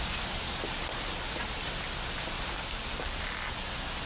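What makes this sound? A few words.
ambience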